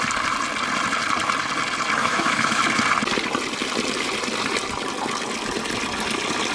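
Water gushing steadily from a pipe spout and splashing onto rocks. The splashing changes in character about three and a half seconds in.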